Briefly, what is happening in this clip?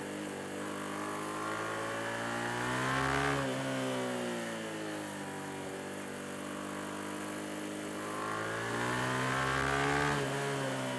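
Yamaha MT-07's 689 cc parallel-twin engine under way, its pitch rising and falling again and again as the throttle is opened and closed.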